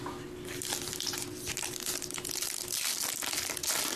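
Foil wrapper of a Topps Finest trading card pack being torn open and crinkled by hand. It starts about a second in and is loudest near the end.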